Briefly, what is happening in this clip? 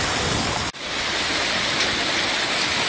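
Steady rush of a mountain river flowing over stones, with wind buffeting the microphone.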